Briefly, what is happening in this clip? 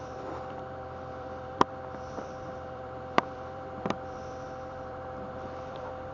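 A steady electrical hum made of several even tones, with a few sharp clicks scattered through it.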